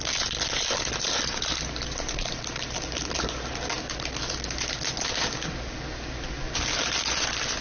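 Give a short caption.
Foil trading-card pack wrappers crinkling and tearing as they are opened by hand, in irregular bursts of crackle.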